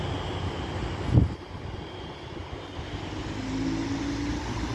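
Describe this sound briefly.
Tram running on street track.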